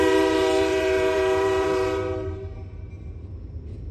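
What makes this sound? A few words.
train horn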